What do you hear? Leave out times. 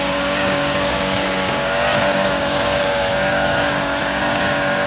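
Backpack brush cutter's small engine running steadily at high speed while its nylon-line head cuts grass.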